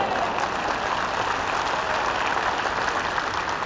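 Large audience applauding in a big hall, a steady, fairly quiet spatter of clapping in response to a question from the stage.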